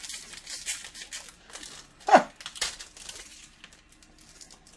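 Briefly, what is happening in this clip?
Foil trading-card pack wrapper crinkling and tearing as it is worked open by hand, with irregular crackles throughout.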